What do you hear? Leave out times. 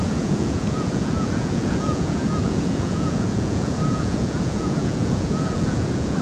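Steady rush of river water pouring over a low dam spillway.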